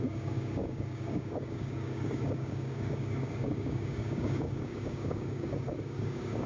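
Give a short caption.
Speedboat engine running steadily at cruising speed, with wind buffeting the microphone.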